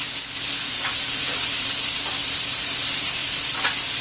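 Hanger steak searing in hot oil in a pan: a steady sizzle, with two faint ticks, about a second in and near the end.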